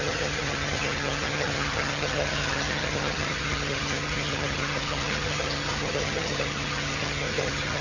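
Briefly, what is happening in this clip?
Steady hum of running aquarium equipment, a pump or filter, with the even hiss and faint crackle of moving water.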